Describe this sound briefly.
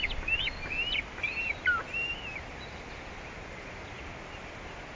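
Steady outdoor background hiss with scattered short, high bird chirps.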